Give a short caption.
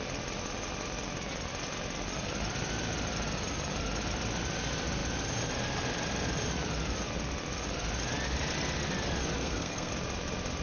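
A faint engine running, its pitch rising and falling slowly several times as the revs change.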